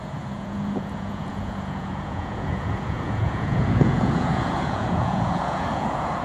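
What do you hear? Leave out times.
Road traffic on a wet, slushy street.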